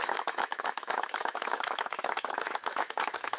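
An audience applauding: many people clapping together after a speech, stopping near the end.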